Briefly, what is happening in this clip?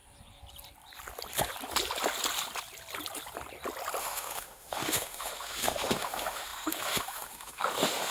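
Shallow paddy water splashing and sloshing with rice plants swishing as a person wades and jabs a long bamboo fish spear into the water.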